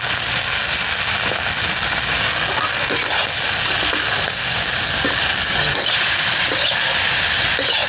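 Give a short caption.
Frog meat stir-frying in hot oil in a wok, sizzling steadily. A metal spatula scrapes and clinks against the wok again and again as it is stirred.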